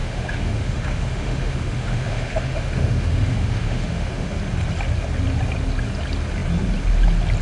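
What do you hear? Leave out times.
Low, muffled, uneven rumble of water moving around a GoPro sealed in its waterproof housing under water, with a faint click now and then.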